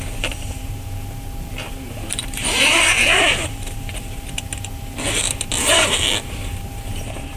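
Train rumble heard from inside a passenger carriage while a freight train passes alongside: a steady low rumble with scattered clicks, and two louder surges of hissing and creaking about two and a half and five and a half seconds in.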